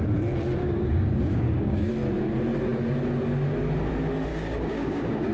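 Grave Digger monster truck's supercharged methanol V8 revving up and down over and over as the truck drives across the dirt jumps.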